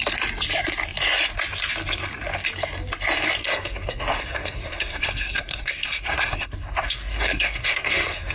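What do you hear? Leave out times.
Close-miked eating of a spicy hotpot: a steady stream of quick wet mouth clicks and chewing sounds, with chopsticks tapping and scraping against the bowls.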